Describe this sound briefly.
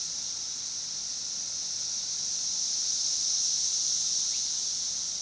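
Chorus of Brood X 17-year periodical cicadas singing.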